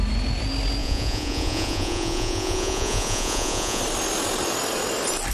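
Jet turbine engine spooling up: a steady rushing roar with a whine that climbs slowly in pitch. A short, louder low boom comes near the end, and then the sound drops away.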